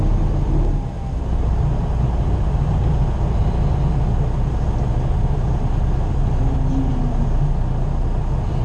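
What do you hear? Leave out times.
Freightliner Cascadia semi-truck's diesel engine running as the truck drives, heard from inside the cab: a loud, steady low rumble.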